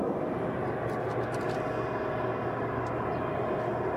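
Jet airliner engines running, a steady loud rush with a faint whine that comes up about one and a half seconds in.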